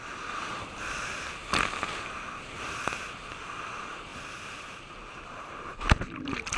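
Sea water rushing against a waterproof action camera's housing as a wave breaks over it, a steady hiss with a single sharp knock early on. Near the end it gets loud, with a low churning rumble and several sharp knocks as the camera is tumbled under the whitewater.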